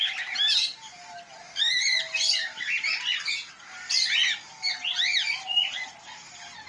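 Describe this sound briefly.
Caged aviary birds, cockatiels among them, chattering and squawking without a break in many overlapping short chirps and calls.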